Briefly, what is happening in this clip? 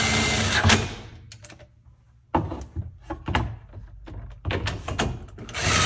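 Cordless driver spinning in two runs as it drives bolts into a plastic center-console panel.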